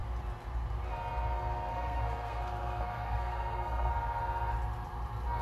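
Diesel air horn from a model locomotive's Tsunami 2 sound decoder, played through its small onboard speaker: one long blast, then a short toot near the end, in the long-long-short-long pattern of a grade-crossing signal. A steady low rumble runs underneath.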